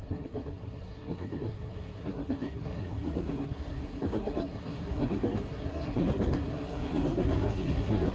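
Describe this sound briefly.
Freight train of coal gondolas rolling past close by, steel wheels clacking rhythmically over the rail joints. The sound dips just after the locomotive goes by.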